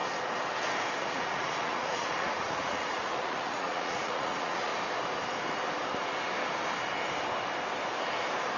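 Steady, even roar of city background noise heard from high above the street, without change or distinct events.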